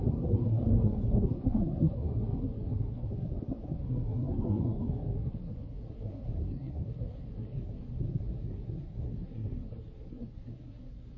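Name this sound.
thunderstorm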